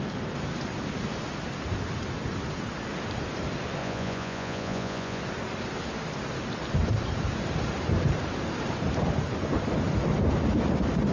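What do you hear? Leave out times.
Steady rain with thunder rumbling low several times.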